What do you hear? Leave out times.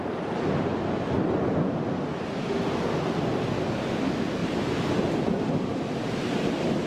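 Thunderstorm: a steady, loud rush of rain and wind with a low rumble throughout and no sharp thunder claps.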